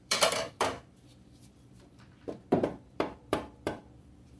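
Hammer tapping on the water pump housing to break it loose from its gasket: two sharp taps about half a second in, then five more in quick succession a few seconds later.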